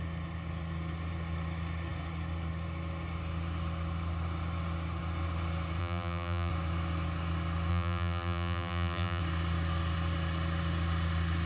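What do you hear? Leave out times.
Riding mower's engine running steadily, growing gradually louder as the mower comes down the hill toward the listener.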